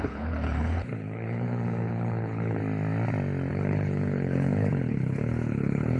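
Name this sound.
motorcycle engine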